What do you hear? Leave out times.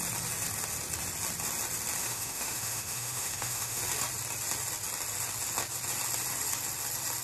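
Gasless flux-core MIG welder (KOBE MIG-272 PRO) at about 65 amps, laying one long continuous bead on thin steel. The arc gives a steady, dense crackle.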